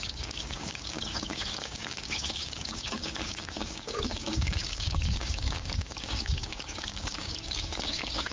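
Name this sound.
frying food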